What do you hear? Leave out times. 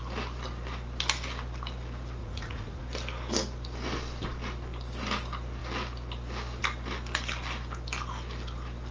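Chewing and crunching a mouthful of Cookie Crisp cereal, with irregular sharp crunches one after another and a metal spoon clicking in a plastic bowl now and then. A steady low hum runs underneath.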